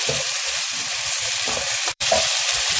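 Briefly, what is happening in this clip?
Strips of carrot, celery, pepper and zucchini sizzling in butter in a frying pan, stirred with a wooden spatula.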